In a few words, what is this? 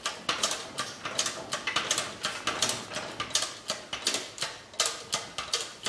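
hydraulic jack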